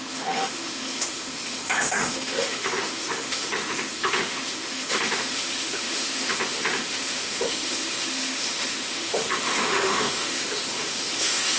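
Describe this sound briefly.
Chicken pieces frying in vegetable oil in a frying pan, sizzling steadily while metal tongs click and scrape against the pan as the pieces are turned over.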